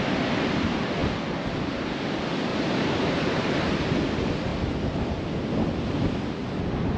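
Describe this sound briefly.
Surf washing steadily.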